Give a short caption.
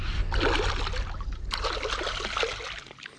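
Water splashing and dribbling as a hooked bass thrashes at the surface beside a dock while it is landed, over a low rumble.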